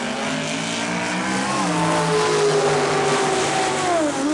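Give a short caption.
Turbocharged Mazda 20B three-rotor rotary engine of a dragster at full throttle on a drag-strip run, its pitch climbing.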